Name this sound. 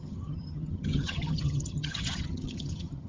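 water splashing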